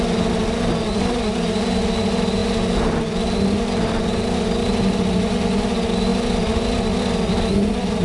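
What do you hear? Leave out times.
Multirotor drone's electric motors and propellers whirring steadily, heard through its onboard camera.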